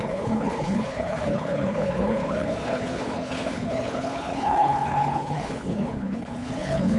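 Drift car engines revving up and down with tyres squealing as the cars slide; the squeal is loudest about five seconds in.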